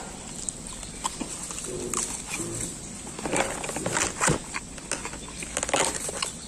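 A person chewing beef jerky and sticky rice with the mouth closed, with a few sharp, loud mouth smacks a little over three and a half seconds in and again about five and a half seconds in.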